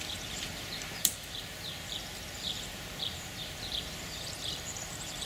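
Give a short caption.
Small birds chirping over and over in the background. Two sharp clicks cut through.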